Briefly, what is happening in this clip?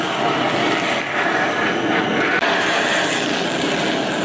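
Handheld kitchen blowtorch flame burning with a loud, steady hiss as it sears spicy braised pig tails.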